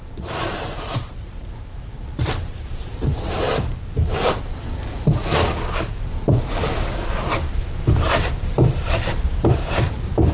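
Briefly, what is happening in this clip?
Steel drywall taping knife scraping joint compound across a paper-faced drywall patch, in repeated uneven strokes with short sharp scrapes and ticks as the blade meets the wall.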